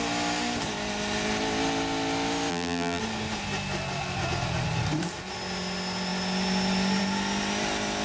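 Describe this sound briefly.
Caterham Seven's Cosworth 2.4-litre four-cylinder race engine under hard acceleration, the revs climbing and dropping back at each gear change.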